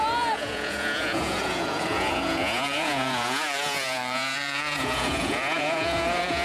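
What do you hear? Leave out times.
Race motorcycle engines revving up and down repeatedly as the bikes work through the dirt track's corners.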